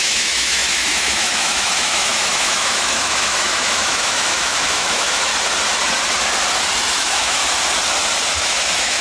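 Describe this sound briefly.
Water pouring down a tiered man-made faux-rock waterfall into a pool.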